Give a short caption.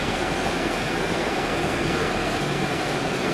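Steady interior running noise of a 2011 Orion VII hybrid transit bus on the move, heard from inside the passenger cabin: drivetrain hum mixed with road and tyre noise, with no change in level.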